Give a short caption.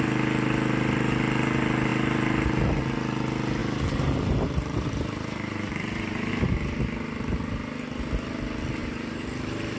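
Petrol walk-behind lawn mower engine running steadily while being pushed across grass.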